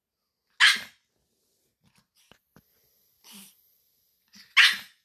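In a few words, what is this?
dog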